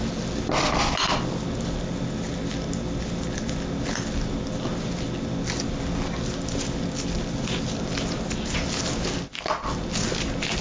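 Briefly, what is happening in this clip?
Kitchen handling sounds: light knocks and clicks of a plastic tray, glass bowl and mug being touched, and soft handling of sweet red bean paste and chestnut pieces in gloved hands.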